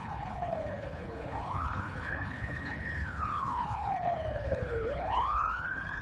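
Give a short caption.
Police car siren wailing in slow, even sweeps.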